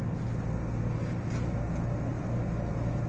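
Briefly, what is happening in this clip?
Steady low hum of an electric fan running, with a few faint clicks from a knife working watermelon rind.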